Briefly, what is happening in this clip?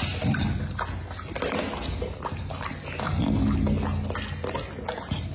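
Pit bull puppy chewing and crunching food close to the microphone: repeated crisp crunches with wet mouth and smacking sounds.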